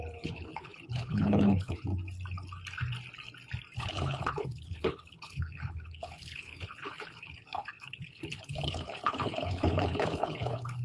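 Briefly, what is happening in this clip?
Tap water running and splashing into a stainless steel sink basin of soapy water as baby bottles and silicone nipples are scrubbed and rinsed by hand, with irregular splashes and small knocks.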